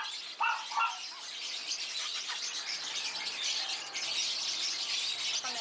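A caged puppy squeals in three short cries in the first second or so. A busy high chirping runs behind it and grows denser about three seconds in.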